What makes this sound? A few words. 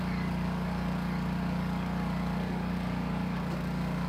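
small engine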